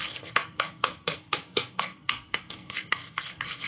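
A spoon scraping round a steel bowl in quick even strokes, about four a second, as whipped cream and melted chocolate are stirred together.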